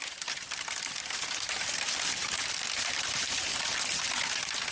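Wood fire crackling: a dense, irregular run of sharp pops and snaps over a soft hiss, fading in at the start.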